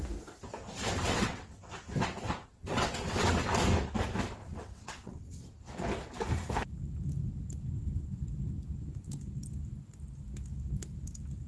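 Split firewood logs knocking together and going into a rustling plastic bag at a log pile. About six and a half seconds in, this gives way to a log fire burning in a wood-burning stove: a steady low rumble with faint crackling ticks.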